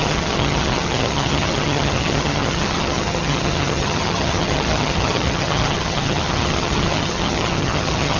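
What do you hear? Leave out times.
Mountain stream rushing over boulders and small waterfalls: a loud, steady, unbroken wash of water.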